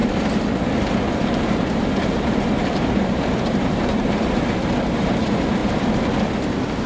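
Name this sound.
bale elevator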